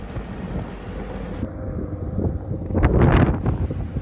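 Polaris RZR side-by-side running on the move, its engine a steady low rumble under wind buffeting the microphone, with a louder rush of wind noise about three seconds in.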